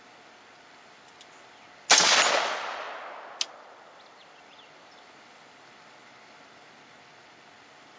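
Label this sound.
rifle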